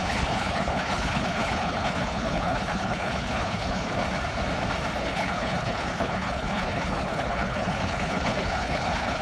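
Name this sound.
train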